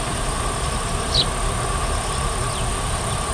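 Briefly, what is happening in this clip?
Eurasian tree sparrows feeding in a flock give a few short, falling chirps.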